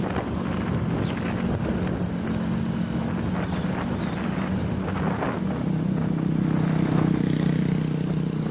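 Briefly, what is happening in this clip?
Vintage Vespa scooters' two-stroke engines running at a steady cruise, heard from the back of a moving scooter with road and wind noise.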